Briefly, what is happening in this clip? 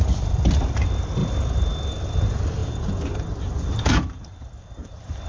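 The trunk lid of a 2018 Nissan Altima SR: a few sharp clicks and knocks as it is opened.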